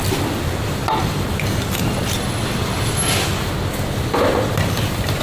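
Cleaver chopping roast meat on a chopping block: a few irregular sharp chops, the loudest about a second in and a small cluster near five seconds, over steady background noise.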